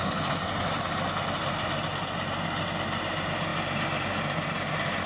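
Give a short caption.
Massey Ferguson 375 tractor's diesel engine running steadily as it drives a front-mounted reaper through standing wheat. The sound slowly fades as the tractor moves away.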